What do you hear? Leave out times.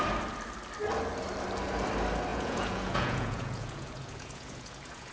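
TV drama soundtrack.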